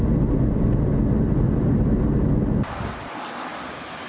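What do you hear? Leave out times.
A car driving at road speed, heard from inside the cabin as a steady low rumble of engine and tyres.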